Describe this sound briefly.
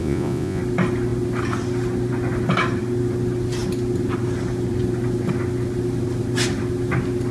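A stainless-steel dog bowl clinking on a tiled floor as a dog eats from it: about five sharp clinks spread out, the first loudest, over a steady low hum.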